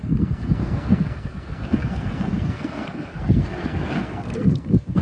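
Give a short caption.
Wind buffeting the microphone in an uneven, gusty rumble, over small waves washing at the water's edge.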